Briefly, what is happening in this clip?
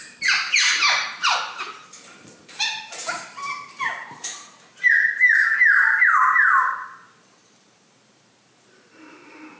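African grey parrot calling: a long run of whistles and squawks, much of it short falling notes in quick series.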